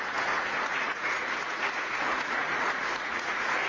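Audience applauding, a dense, steady clapping that starts suddenly and stays loud.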